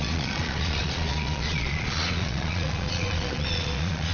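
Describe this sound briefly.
Forest ambience with a steady low rumble.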